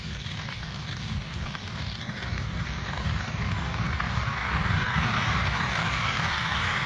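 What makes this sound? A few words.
firecrackers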